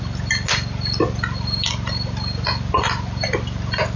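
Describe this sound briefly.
Wood campfire crackling, with scattered sharp pops and snaps, while sticks are laid onto it by hand.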